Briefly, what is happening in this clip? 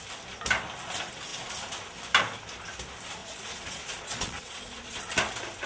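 Wooden handloom clacking as it weaves silk.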